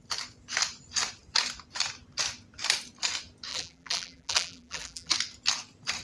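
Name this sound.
pepper mill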